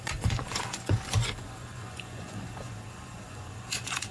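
Small clicks from the bare circuit board of a Sony WME23RL wired remote being handled while its repaired buttons are pressed to test them: a quick run of clicks in the first second and a half, then one sharper click near the end.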